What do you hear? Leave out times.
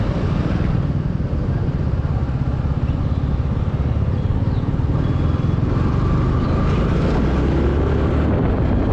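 Yamaha R15 motorcycle's single-cylinder engine running steadily at low speed, mixed with the noise of surrounding town traffic.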